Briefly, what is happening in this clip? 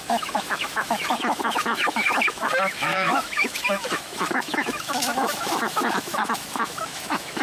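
A flock of domestic ducks quacking continuously in rapid, overlapping calls.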